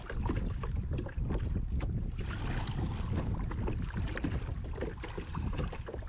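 Wind buffeting the microphone and choppy water lapping against a kayak's hull, with many scattered light ticks and knocks.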